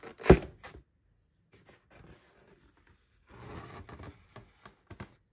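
Polystyrene foam takeaway clamshell box being unlatched and opened: crackling clicks and one sharp snap less than half a second in as the tab pops free, then softer scraping and handling of the foam container around three and a half seconds in.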